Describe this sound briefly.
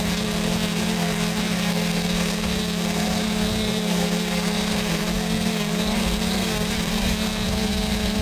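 3DR Solo quadcopter's motors and propellers humming steadily in flight, as heard from the drone's own camera.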